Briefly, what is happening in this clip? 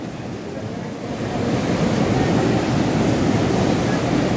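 Steady rush of a waterfall pouring into a rock pool.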